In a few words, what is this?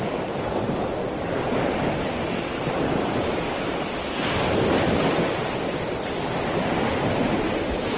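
ocean waves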